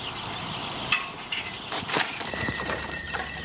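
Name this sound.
bicycle bell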